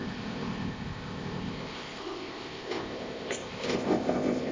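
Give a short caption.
2012 SMW traction elevator heard from inside the car while it travels the shaft: a steady hum with a low drone.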